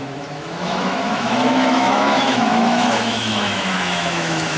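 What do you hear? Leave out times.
Opel Kadett C Coupé slalom car's engine revving hard as it is driven through the cones.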